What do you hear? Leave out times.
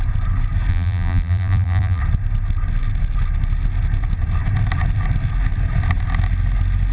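ATV engine running steadily on a rough trail, heard as a constant low rumble through a mounted action camera, with a few sharp knocks as the machine jolts over rocks.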